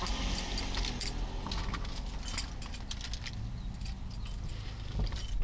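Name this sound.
thump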